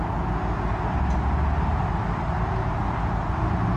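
Steady noise of car engines and traffic.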